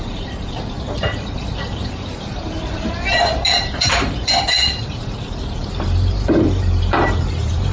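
Dishes clinking: a quick run of sharp, ringing clinks about halfway through, then a few more spaced out near the end, as cat food bowls are handled at feeding time.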